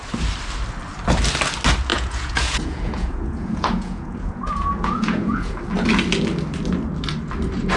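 Footsteps and knocks on scattered debris: a cluster of sharp clicks and knocks about one to two seconds in, more spaced out later. A short warbling chirp comes about halfway through.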